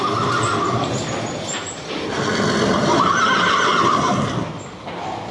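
A herd of horses whinnying, with the noise of the milling herd beneath: one shorter whinny near the start, then a longer, louder one about two and a half seconds in.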